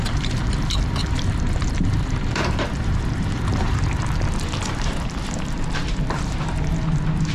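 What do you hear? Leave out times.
Vegetable sauce sizzling and simmering in a metal pan on a gas stove, with a metal utensil now and then clinking and scraping against the pan.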